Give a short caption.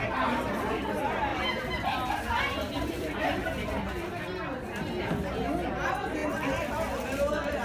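Indistinct chatter of many women talking at once, a steady babble of overlapping conversations in a large room.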